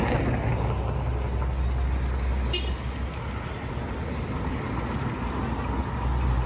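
Road traffic running past, a steady low rumble that eases in the middle and swells again near the end, over the sizzle of fish frying in oil in a large wok. About two seconds in there is a single metal clink of a spatula or strainer against the wok.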